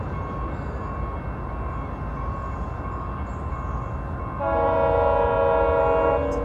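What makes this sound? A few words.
train horn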